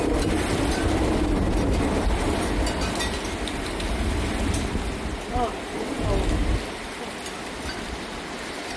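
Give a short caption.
Heavy rain in a severe thunderstorm with gusting wind.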